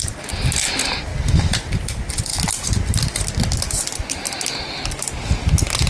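Foil trading-card booster pack being torn open by hand: the wrapper crinkles and tears in a steady run of small crackles and clicks, with two short tearing rips, one about a second in and one after about four seconds.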